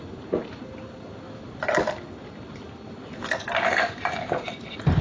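A swallow, then ice cubes clinking and rattling in a drinking glass as it is lowered, and a low thump near the end as the glass is set down on the table.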